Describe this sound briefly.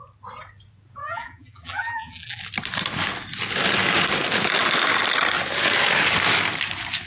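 Domestic cat meowing repeatedly, in short calls and longer drawn-out ones that rise and fall in pitch.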